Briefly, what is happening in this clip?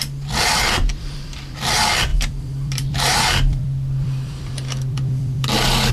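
Chainsaw file rasping by hand across the cutter teeth of a Stihl chainsaw chain.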